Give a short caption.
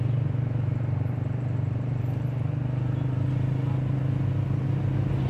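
Motor vehicle engine running with a steady low drone as it moves slowly along a street, with a haze of street noise behind it.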